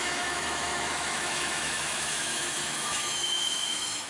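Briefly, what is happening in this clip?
A Northern Rail diesel multiple unit's engine throbs and revs up as the train pulls away along the platform.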